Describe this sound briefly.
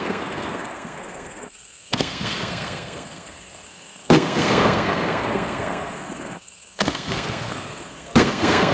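Reloadable aerial firework shells fired one after another from mortar tubes. Each gives a launch thump.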